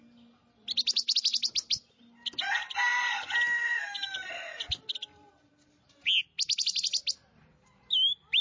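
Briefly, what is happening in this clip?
Silver-eared mesia (pancawarna) singing: repeated phrases of a rapid, very high trill alternating with short, bright descending warbles.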